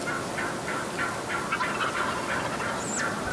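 Wild turkey gobblers gobbling, faint and distant: repeated runs of quick rattling notes. A single brief high chirp cuts in about two and a half seconds in.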